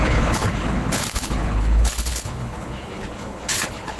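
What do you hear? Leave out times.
Crackling hiss of stick (arc) welding as a steel ring is tacked onto square steel tubing, with short metallic clicks from handling the pieces.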